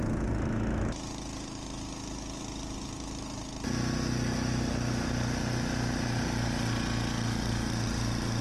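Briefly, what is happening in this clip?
Two-stage gas snowblower engine running steadily under load while its auger and impeller throw snow.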